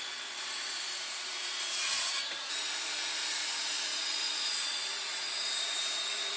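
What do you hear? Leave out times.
Corded circular saw running under load as it cuts along a timber board, a steady motor whine with the rasp of the blade in the wood.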